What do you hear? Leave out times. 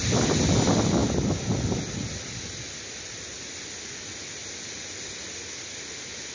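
Steady rushing hiss of a shallow creek running over rocks.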